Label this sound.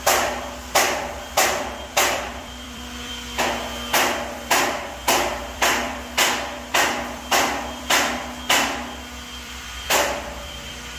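hammer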